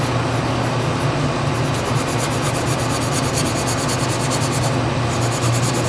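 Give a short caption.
Charcoal stick scratching across drawing paper in quick back-and-forth hatching strokes.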